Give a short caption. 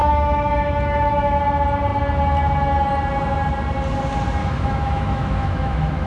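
Fire engine's siren winding down, its pitch falling slowly and steadily as the truck pulls away.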